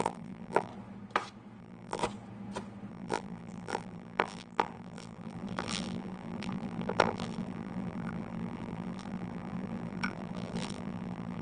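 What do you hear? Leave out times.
Chef's knife chopping onion on a plastic cutting board.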